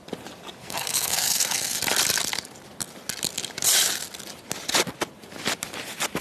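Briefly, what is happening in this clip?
Sheets of paper being torn apart by hand and crumpled.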